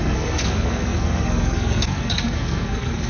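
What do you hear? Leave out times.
Batter sizzling in small pans on a gas stove over a low rumble.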